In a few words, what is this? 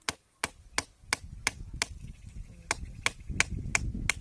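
chopping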